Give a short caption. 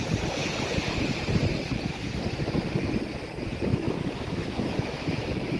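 Wind buffeting the microphone in a steady rumble, over small waves lapping at the water's edge.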